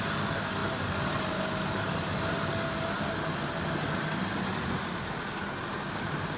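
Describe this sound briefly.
A car driving slowly up a rough dirt track, a steady mix of engine and tyre noise.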